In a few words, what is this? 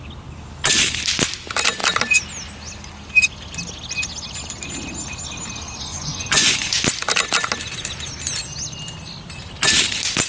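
rifle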